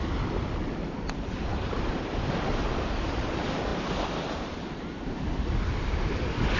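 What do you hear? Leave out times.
Small waves breaking and washing up a sandy beach.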